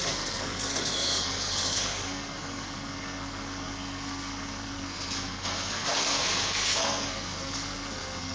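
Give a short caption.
A wheeled excavator's diesel engine runs steadily while its grab tears down steel-framed glasshouses. Several bursts of crashing, clattering metal and glass come through.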